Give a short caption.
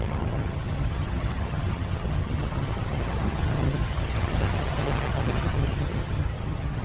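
Small waves breaking and washing up a sandy shore, with wind buffeting the microphone in a steady low rumble that swells and eases.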